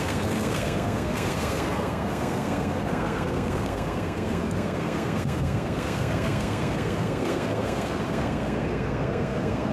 Calle 67 No. 53 - 108 Bloque 9, oficina 243, Medellín, Aranjuez, Medellín, Antioquia, Colombia - Tarde Ocupada
Una tarde que empieza tranquila en el boque 9 de la Universidad de Antioquia, pero que lentamente mientras las clases inician se puede escuchar un poco mas de la vida universitaria desarrollarse
Valle de Aburrá, Antioquia, Colombia, February 2022